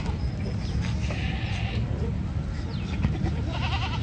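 Sirohi goats in a herd bleating: one call about a second in and another, wavering, near the end, over a steady low rumble.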